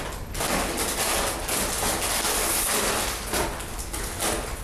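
Doritos chip bag crinkling and rustling as it is handled, in irregular bursts, loudest about three seconds in.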